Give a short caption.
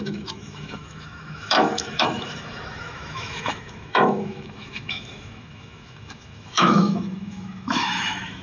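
Metal hand tools clanking against the hydraulic pump fittings of a JCB JS81 excavator as a fitting is worked with a spanner and socket bar. There are about six sharp clanks at irregular intervals.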